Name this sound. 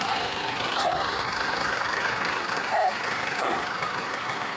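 truck engine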